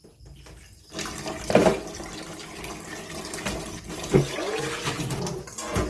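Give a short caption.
Kitchen tap running into a stainless steel sink while fish pieces are rinsed by hand in a plastic dipper and a steel bowl.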